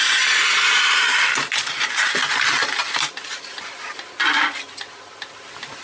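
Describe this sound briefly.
Snap-off craft knife cutting through a styrofoam plate: a long rasping scrape with small clicks, as the blade is drawn around the plate to cut out its flat centre.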